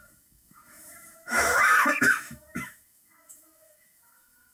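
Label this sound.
budgerigar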